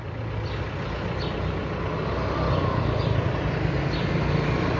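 A motor vehicle's engine running with a steady low hum that grows gradually louder, as if drawing closer.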